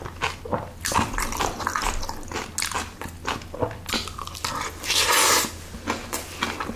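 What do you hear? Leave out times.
Close-miked chewing of spicy napa cabbage kimchi with rice and Spam: irregular wet crunches and bites throughout.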